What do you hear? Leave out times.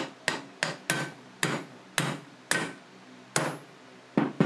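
Hammer knocking on steel milling-head parts.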